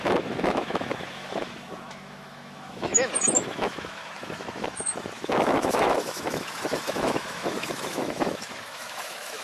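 A tractor's diesel engine runs steadily in the background, with irregular louder bursts of noise over it.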